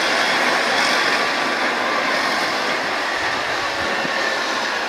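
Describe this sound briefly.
Steady running of heavy cargo-handling machinery.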